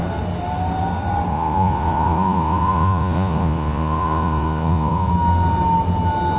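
Hiroshima Electric Railway 1000-series low-floor tram with a Toyo IGBT VVVF inverter drive, its inverter whining as the tram picks up speed. The whine rises steadily for about four seconds, then eases slightly lower, over the steady hum of the running tram.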